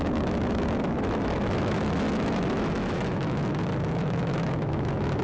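Atlas V rocket's RD-180 first-stage engine and twin solid boosters in powered ascent, nearing max Q: a steady, deep, noisy rumble.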